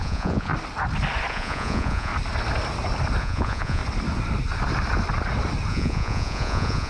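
Wind rushing over a mountain bike's camera microphone at speed, with a heavy steady rumble, the hiss of knobby tyres rolling on a dirt trail and frequent small knocks from the bike over bumps.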